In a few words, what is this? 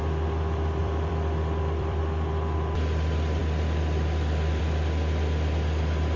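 excavator engine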